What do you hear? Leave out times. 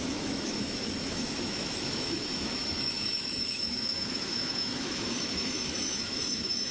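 Passenger train moving slowly out of a station: wheels rumbling on the rails.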